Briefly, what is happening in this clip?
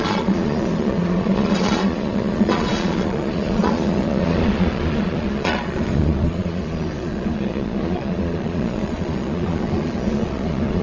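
Rotary drum carbonization furnace and its drive motors running with a steady hum.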